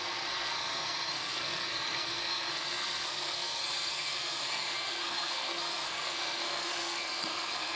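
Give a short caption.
Air India Boeing 747-400's four jet engines at takeoff power during the takeoff roll and liftoff: a loud, steady rushing noise with a high whine running through it.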